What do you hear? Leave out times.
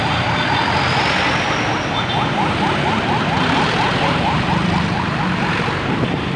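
Road traffic heard from a moving motor scooter: its engine running steadily under wind noise, with trucks and other motorbikes running close by.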